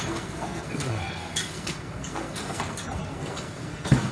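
Restaurant buffet clatter, clinking dishes over steady room noise, with a plate set down on a table with a sharp knock about four seconds in.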